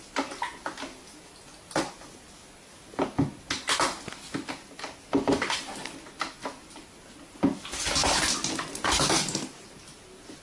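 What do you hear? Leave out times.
Carrion crow bathing in a plastic bucket of water: irregular bursts of splashing and wing-flapping, with short knocks in between and quiet gaps.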